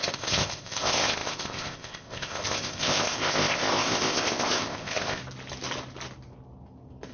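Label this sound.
wrapper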